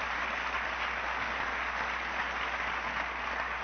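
Audience applauding steadily, a dense clapping that swelled just before and holds level.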